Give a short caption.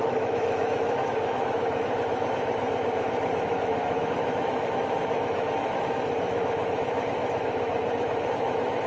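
Steady mechanical hum, even and unchanging, with one constant mid-pitched tone running through it.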